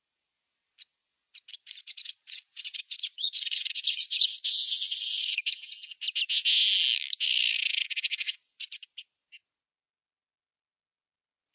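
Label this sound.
birds and insects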